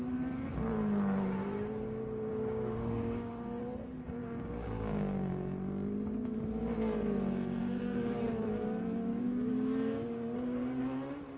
British Superbikes 2005 ... Superbikes(contd) ... Cadwell Park ... one point stereo mic to minidisk ...
East Midlands, England, United Kingdom, 27 August 2005